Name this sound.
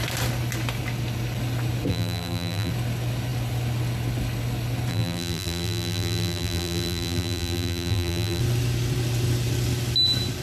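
boiling water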